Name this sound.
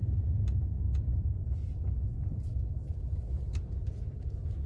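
car engine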